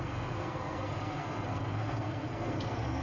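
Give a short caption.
Valtra Versu T213 tractor's diesel engine running steadily at the headland turn.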